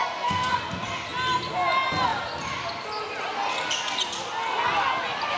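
Basketball dribbled on a hardwood gym floor, a few low bounces about a second apart, with sneakers squeaking on the court and spectators talking.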